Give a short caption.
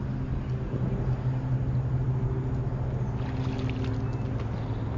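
Steady low hum of a bass boat's motor running.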